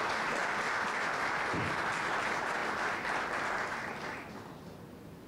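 Audience applause, a dense patter of many hands clapping that dies away about four seconds in.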